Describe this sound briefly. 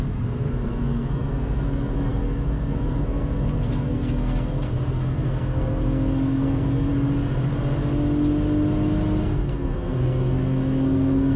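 Lexus IS200's engine being driven hard on a race circuit. The engine note climbs steadily in long pulls and drops sharply at each upshift.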